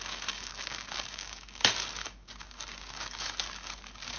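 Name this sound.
plastic bag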